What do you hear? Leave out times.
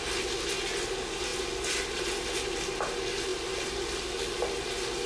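Ground beef sizzling as it browns over medium-high heat in bacon fat in an enamelled cast-iron Dutch oven, stirred with a spoon that gives a few short clicks against the pot.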